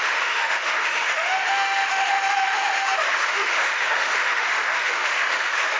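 An audience applauding steadily. A faint held note sounds above the clapping for about a second and a half near the middle.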